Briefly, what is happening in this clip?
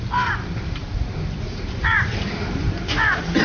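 Crows cawing several times at irregular intervals.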